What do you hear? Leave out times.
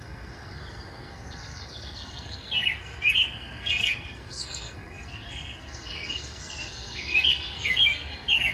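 American robin singing.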